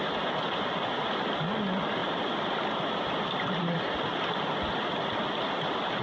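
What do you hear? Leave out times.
Steady rushing of shallow river water flowing around the wader's legs.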